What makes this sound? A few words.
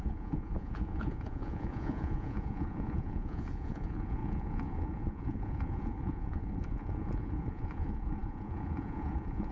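bicycle riding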